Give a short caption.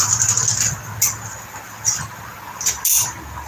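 Scattered light metallic clicks and taps of a spark plug socket and its extension working in the plug wells of a turbocharged Honda D16 engine while a spark plug is fitted.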